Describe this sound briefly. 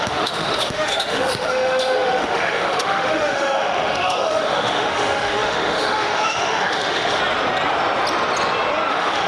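Live sound of an indoor basketball game: a basketball bouncing repeatedly on a hardwood court amid a steady hubbub of players' and spectators' voices echoing in a gym.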